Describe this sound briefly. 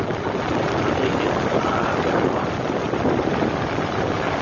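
Nissan 3.3-litre V6 idling, heard close to the accessory belt and pulleys. The idle is rough from a random misfire in cylinder 2.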